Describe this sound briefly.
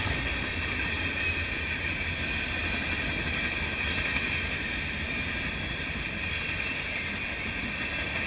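Freight train cars rolling past at close range.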